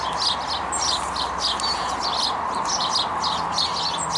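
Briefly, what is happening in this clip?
A moorhen chick peeping.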